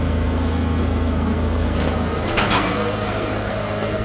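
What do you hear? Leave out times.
A steam-hauled heritage passenger train standing at a station, with a steady low machine hum.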